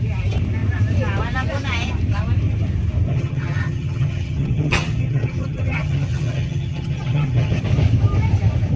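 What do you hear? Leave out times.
Mandovi Express passenger coach running at speed, heard from inside: a steady low rumble of the wheels on the rails, with people talking in the carriage.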